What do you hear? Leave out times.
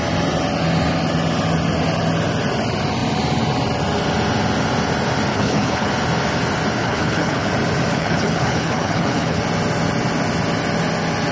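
5000 L Dongfeng road sweeper truck at work: its engine and suction fan running with a steady, loud rush of air and several steady tones while the brush and suction nozzle pick grit off the concrete.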